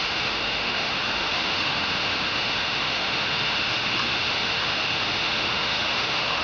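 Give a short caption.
Steady hiss of a thin stream of water from a garden hose pattering onto wet grass.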